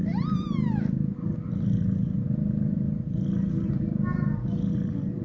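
Mother cat purring steadily while her newborn kittens nurse, with one high, arching kitten mew about half a second in and a shorter, fainter squeak near the middle.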